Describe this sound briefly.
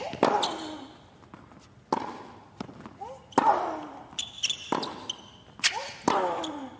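A long tennis rally on a hard court.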